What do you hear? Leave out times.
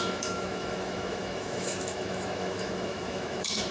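Oreo biscuit halves and cream being dropped and scraped into stainless steel bowls: about half a dozen sharp clinks.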